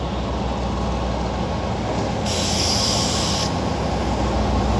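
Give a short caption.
Diesel-hauled passenger train passing close by.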